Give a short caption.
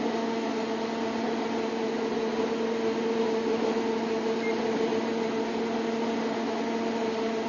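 Steady hum of a powered-up Hitachi Seiki HVP 23 CNC lathe standing with its spindle stopped: hydraulic unit and cabinet cooling fans running.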